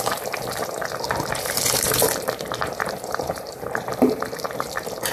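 A pot of green lentil soup bubbling while the last of a hot butter, red pepper and mint mixture is poured in from a small pan. A spoon gives a few light knocks and scrapes against the pan, about two seconds in and again near the end.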